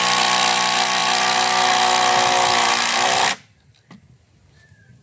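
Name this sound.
impact driver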